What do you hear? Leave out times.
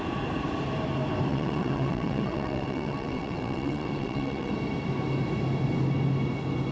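LRT Jakarta light-rail train pulling into the station and slowing to a stop, a low running rumble under a steady high whine.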